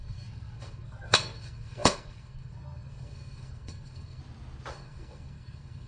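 Golf clubs striking balls off driving-range mats: two sharp cracks about two-thirds of a second apart, over a steady low rumble.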